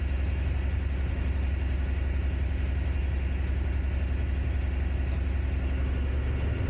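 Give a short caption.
Diesel locomotive engine running steadily, heard from inside the cab as the train moves along, with a strong low drone.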